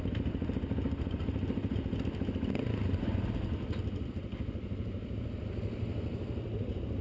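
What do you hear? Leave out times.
Dirt bike's engine running while riding along a paved road, heard from a camera mounted on the bike.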